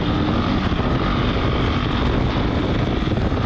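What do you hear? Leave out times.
Honda ATV engine running under a rider on sand dunes, its pitch rising and falling with the throttle.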